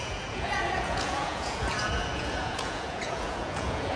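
Badminton rackets striking the shuttlecock in a doubles rally, sharp hits about once a second, in a reverberant sports hall. Voices and play from the surrounding courts run underneath.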